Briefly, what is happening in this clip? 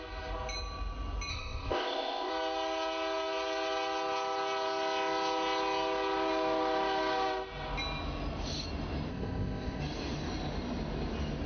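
Diesel freight locomotive's multi-tone air horn, on an SD60M leading the train, sounding a series of long blasts with a shorter one between them.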